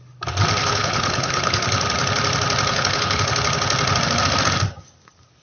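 Electric sewing machine stitching through fabric layered with stiff buckram interlining: it starts about half a second in, runs fast and steady for about four seconds, then stops abruptly.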